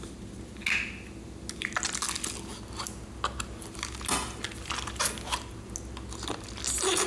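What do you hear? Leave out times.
Glitter slime being pulled out of its plastic tub and pressed by hand in a glass bowl: short crackling pops in irregular clusters.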